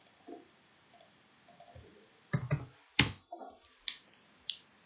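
A few sharp computer mouse clicks, about four of them between two and five seconds in, over near silence.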